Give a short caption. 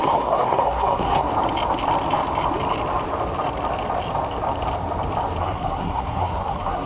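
Garden-scale model freight train rolling past on its track, a steady rattling rumble of wagon wheels on the rails.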